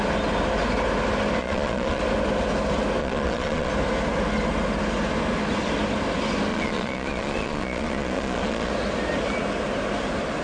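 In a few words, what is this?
diesel locomotive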